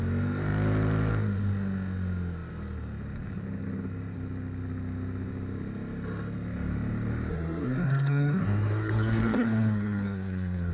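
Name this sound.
motorcycle engine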